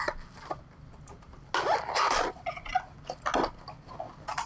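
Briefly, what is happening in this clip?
Trading-card box and pack wrappers being opened by hand: irregular crinkling, rustling and tearing of packaging.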